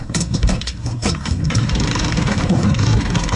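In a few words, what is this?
sailboat winch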